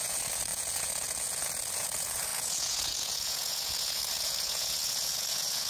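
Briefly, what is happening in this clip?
Small DC motor spinning a plastic drill bit into sand.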